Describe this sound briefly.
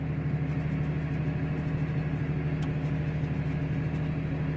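Steady machinery drone heard from inside a tractor cab: the tractor's diesel engine running under load, with a John Deere 9660 STS combine harvesting and unloading alongside. A strong low hum holds at an even pitch and level.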